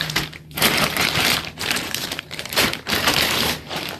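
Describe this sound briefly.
Thin plastic wrapping crinkling in irregular bursts as it is handled and pulled off a shotgun's wooden stock.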